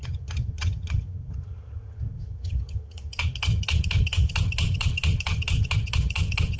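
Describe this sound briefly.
A steel adjustable wrench, used as a hammer, tapping on a jammed spinning reel to shake loose a crosswind-block rod that is wedged on top of its groove. Metal-on-metal taps with a bright ring: a few spaced taps, a short pause.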